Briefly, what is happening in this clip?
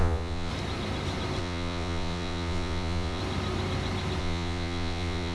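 Steady low machinery hum in a workshop.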